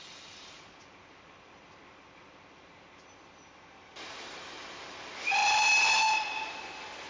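A steam hiss starts suddenly about four seconds in, then a single loud whistle blast of about a second from GWR 4200-class 2-8-0 tank engine 4270, with the hiss going on after it as the locomotive moves off.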